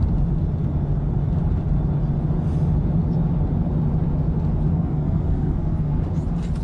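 Steady drone of a car driving along a highway, heard from inside the cabin: engine and tyre noise with a strong low hum.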